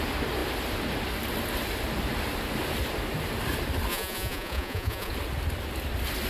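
Pool water splashing and churning under a swimmer's strokes, close to the microphone: a loud, steady wash of splashing noise.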